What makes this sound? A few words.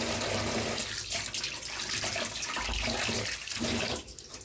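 water tap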